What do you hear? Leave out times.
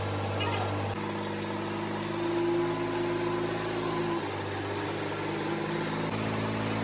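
Mini tractor's diesel engine idling steadily, its tone shifting abruptly a few times.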